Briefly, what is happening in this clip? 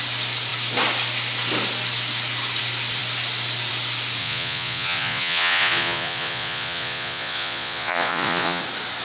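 Steady machine hum with a thin high whine, broken by several sharp knocks and bumps.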